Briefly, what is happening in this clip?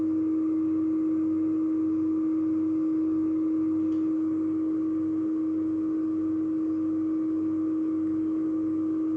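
Steady 315 Hz sine test tone from a reference cassette played back on a Nakamichi CR-4 tape deck, a fainter 10 kHz test tone above it, used as the reference for setting the playback head azimuth.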